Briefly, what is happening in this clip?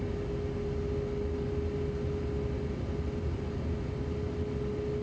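Train running at speed on the high-speed line, heard from the driver's cab: a steady rumble and rush of running noise.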